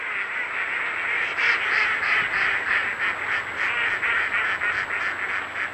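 A big flock of ducks quacking and calling all at once, a dense chatter of rapid overlapping calls that starts suddenly.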